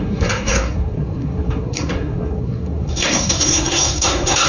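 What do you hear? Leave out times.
Cutlery clinking and scraping against a plate or bowl during a meal: scattered light clicks.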